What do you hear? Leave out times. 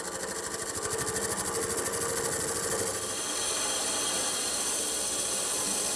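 Wood lathe spinning a blank at about 600 rpm while a gouge, held sideways on the tool rest, shear-cuts it: a fast, even rasping hiss of shavings peeling off with each turn of the wood. This is a shear cut, which leaves a smoother surface than scraping.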